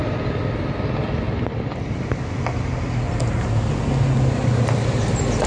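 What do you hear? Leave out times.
Road traffic at a bend: the diesel engines of large intercity buses running as they take the corner, along with a passing motorcycle and car.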